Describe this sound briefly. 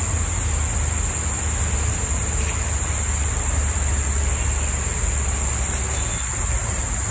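Steady high-pitched drone of forest insects over a constant low rumble.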